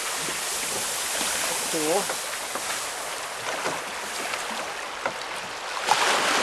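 Steady rushing of river water around a boat, with one sharp knock near the end.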